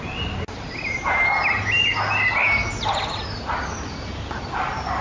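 Small birds singing and chirping in a garden, a run of warbling calls loudest between about one and two and a half seconds in, over a faint low rumble.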